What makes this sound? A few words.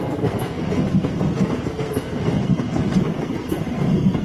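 train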